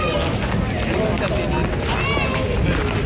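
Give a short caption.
Indistinct voices of people talking among a crowd of passers-by.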